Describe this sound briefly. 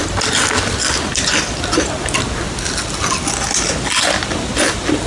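Close-up mouth sounds of eating rice and pork curry by hand: chewing and wet smacking.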